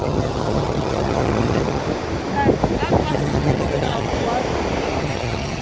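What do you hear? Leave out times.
Ocean surf breaking and washing up the shore, with wind buffeting the microphone.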